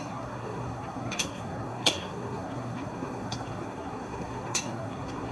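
Four short, sharp high ticks, the third the loudest, over a steady low background hiss.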